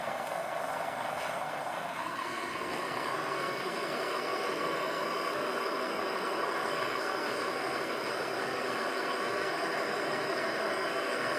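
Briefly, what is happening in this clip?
RC model bulldozer's drive motors and gearboxes whining steadily as it crawls over a stone-dust pile.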